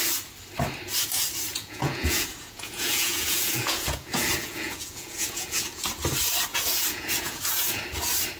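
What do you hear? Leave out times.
Hands rubbing dry coating powder onto raw chicken pieces: soft, irregular rubbing and rustling with scattered light knocks.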